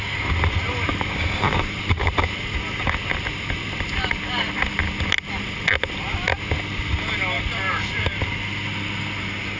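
Steady drone of a skydiving aircraft's engines and propellers heard inside the cabin, with rushing air, and scattered sharp clicks and knocks throughout.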